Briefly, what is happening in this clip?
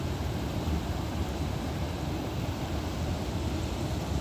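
Fast whitewater river rushing over rapids, a steady dense noise.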